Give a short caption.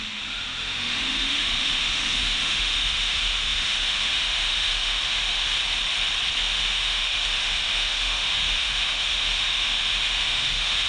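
Motorcycle accelerating.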